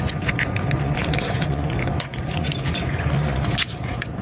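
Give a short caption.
Stray cats crunching dry kibble from a metal dish, a run of scattered sharp clicks and crackles.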